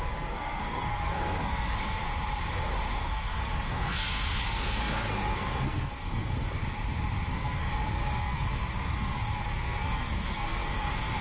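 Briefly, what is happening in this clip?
Wind rushing over the camera microphone of a moving road bike.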